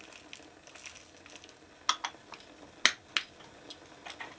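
Dried chicory root chunks being crushed in a small metal hand grinder as it is twisted. The sound is a run of scattered crunches and clicks, three of them sharper and louder around the middle.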